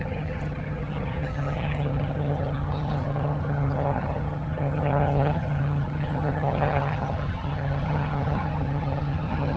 Silverstone Circuit, Towcester, UK - british motorcycle grand prix 2021 ... moto grand prix ...
moto grand prix qualifying two ... wellington straight ... dpa 4060s to Zoom H5 ...
East Midlands, England, United Kingdom, August 2021